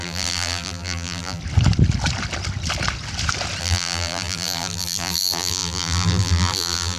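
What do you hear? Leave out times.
Rottweilers splashing and wading in a shallow muddy puddle: irregular sloshing and splashing of water as they paw and move through it, with a few louder splashes.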